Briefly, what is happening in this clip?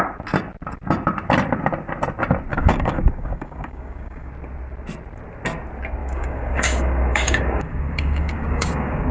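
Steel wheel bolts clinking and scraping as they are handled, pushed through the holes of a plastic hubcap and threaded into the wheel hub by hand: an irregular run of small metallic clicks and scrapes.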